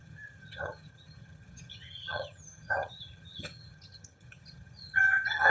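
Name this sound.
rooster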